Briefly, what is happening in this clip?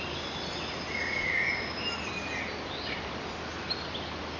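Outdoor ambience: bird chirps and short calls scattered over a steady background hiss.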